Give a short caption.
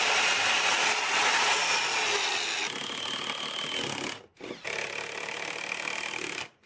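Angle grinder with a cutoff disc cutting through a steel bracket clamped in a vise, a steady high-pitched grinding.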